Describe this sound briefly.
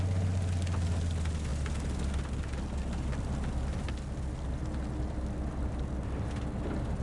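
Railway snow blower working into hard-packed snow.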